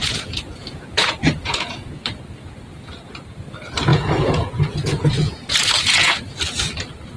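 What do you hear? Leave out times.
Plastic piping bag filled with spackle crinkling and rustling as it is squeezed and twisted by hand, with scattered small clicks.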